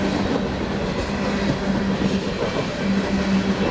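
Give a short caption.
Cars of a mixed freight train rolling past at a grade crossing, steel wheels clattering steadily over the rails.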